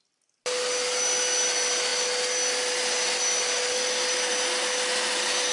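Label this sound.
carpet cleaner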